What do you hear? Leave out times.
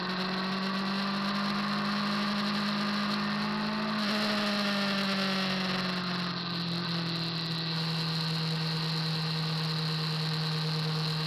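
Motorcycle engine running at a steady cruise.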